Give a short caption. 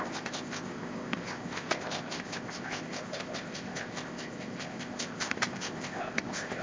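Clear plastic paint protection film crackling and clicking as it is stretched and worked over a car's hood.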